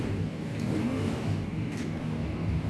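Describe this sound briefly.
598-cubic-inch big-block Chevrolet V8 marine engine running on an engine dyno.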